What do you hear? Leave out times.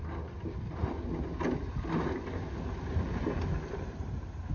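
Sonalika 42 DI RX tractor's diesel engine running steadily under load while its hydraulics tip up the loaded trolley.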